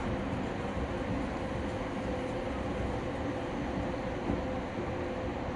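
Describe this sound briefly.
Interior running noise of a JR East E231 series electric commuter train: a steady rumble of wheels on rail, with a thin whine that slowly drifts lower in pitch.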